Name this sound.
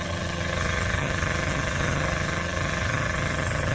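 welding generator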